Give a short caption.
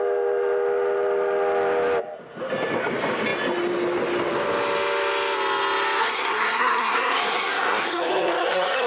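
Steam locomotive chime whistles blowing a series of long blasts, with the pitch bending as the whistle is feathered, against hissing steam and rolling train noise.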